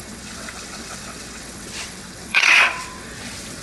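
A single sharp metallic clink about two and a half seconds in, followed by a brief ringing tone: a small stainless steel prep bowl knocking against the stainless sauté pan as the shallots and garlic are tipped out.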